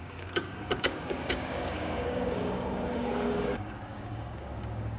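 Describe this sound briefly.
A steady low vehicle engine hum.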